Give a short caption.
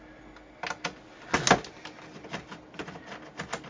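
Hand screwdriver backing screws out of a sheet-metal bracket: scattered small clicks and ticks.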